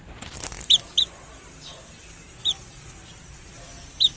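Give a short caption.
Young Kelso gamefowl cockerels peeping.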